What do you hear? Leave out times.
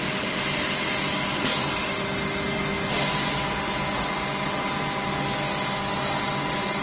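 Injection moulding machine running a cable tie mould: a steady machine hum with several level tones.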